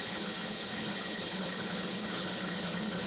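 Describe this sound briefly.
Wilmont 2x72 belt grinder running loud and steady as the edge of a titanium plate is held against the abrasive belt, grinding it flat.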